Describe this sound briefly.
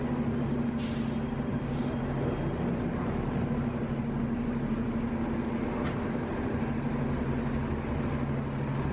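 Busy downtown street traffic: a steady rumble with a low engine hum from city buses and cars, and a few short hisses.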